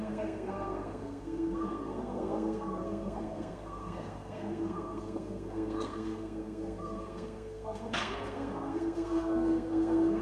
Ackerstraße, Wedding, Berlin, Deutschland - Ackerstraße, Berlin - Waiting for the mass in Buddhist temple Fo-guang-shan
Ackerstraße, Berlin - Waiting for the mass in Buddhist temple Fo-guang-shan.
[I used an MD recorder with binaural microphones Soundman OKM II AVPOP A3]